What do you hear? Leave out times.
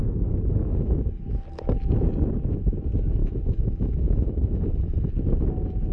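Wind buffeting an action camera's microphone under a parachute canopy.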